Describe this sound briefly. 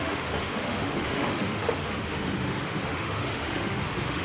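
A crowded pen of domestic pigeons stirring: many wings flapping and clattering.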